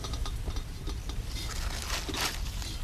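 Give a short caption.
Wood gasification camp stove burning with a steady hiss.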